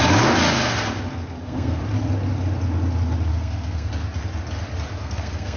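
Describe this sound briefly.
347 stroker small-block Ford V8 with Borla stack injection running on an engine dyno, exhaust pipes pulled back from the header collectors.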